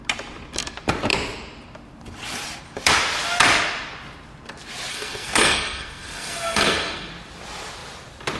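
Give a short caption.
Aluminum-framed panels of a vertical four-track porch window sliding in their tracks, each rushing slide ending in a sharp knock as the panel stops. About nine knocks in all.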